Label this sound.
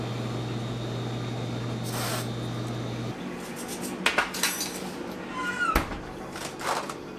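chocolate mold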